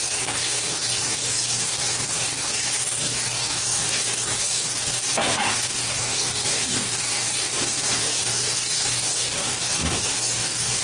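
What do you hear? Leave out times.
Chicken pieces shallow-frying in hot oil in a pan: a steady sizzle with a few louder pops and crackles.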